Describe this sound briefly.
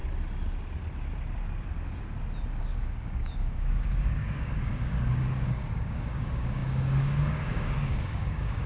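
City street traffic: cars and other motor vehicles running and driving past.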